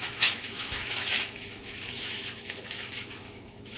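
Thin Bible pages being leafed through by hand: a quick run of papery rustles and flicks in the first second and a half, the loudest about half a second in, then softer scattered rustles.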